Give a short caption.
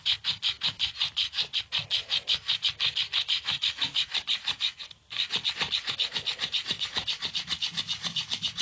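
Electric flopping-fish cat toy wagging its tail.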